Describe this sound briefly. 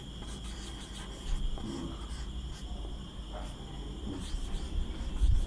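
Marker pen writing on a whiteboard in short scratching and squeaking strokes, over a steady high-pitched tone in the background.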